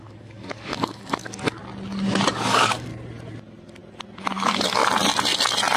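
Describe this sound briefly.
Car tyre slowly rolling over and crushing brittle objects.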